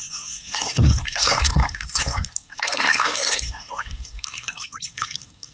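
Lake water splashing, sloshing and trickling around a kayak and its paddle blade, with two heavy knocks about a second in and just under two seconds in, then fainter drips and splashes.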